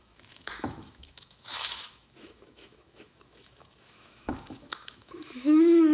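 A person bites into a crunchy snack, with a crack about half a second in, then chewing and the odd wrapper rustle. About five and a half seconds in comes a long hummed "mmm" of enjoyment that rises and falls in pitch, the loudest sound here.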